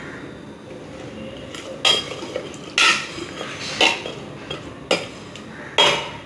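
A metal ladle knocks against the side of a pressure cooker while stirring vegetables into cooked dal. There are five sharp clanks about a second apart, starting about one and a half seconds in.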